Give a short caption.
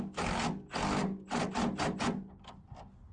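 Cordless impact wrench driving the sway bar end link nut down on its stud in short trigger bursts, in two runs.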